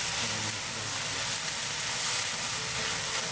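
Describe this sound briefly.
Sliced pork and green vegetables sizzling steadily in a hot wok as they are stirred with wooden chopsticks.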